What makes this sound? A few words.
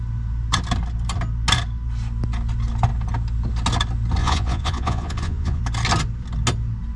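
hand tools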